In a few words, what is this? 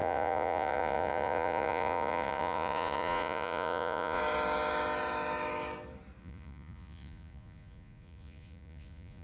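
freight train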